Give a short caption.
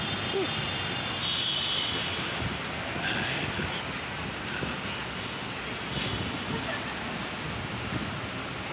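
City street traffic.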